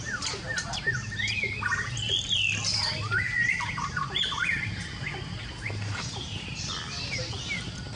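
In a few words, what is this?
bird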